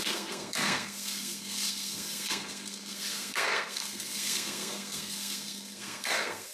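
A hand staple gun fastening foil bubble insulation to the floor: three loud, sharp clacks about three seconds apart, with a couple of fainter clicks between.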